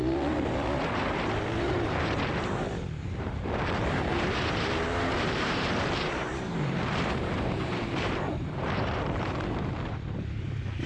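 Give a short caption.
Pit bike engine heard from the rider's helmet camera, its revs climbing and falling over and over as the rider accelerates down the straights and backs off the throttle, with short dips in revs several times.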